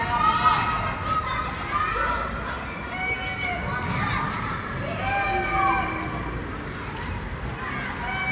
End of School Childrens Playground
One of Berlins most characteristic late afternoon sounds, here with distant roars from Tegel airport.
Berlin, Germany, 3 November 2011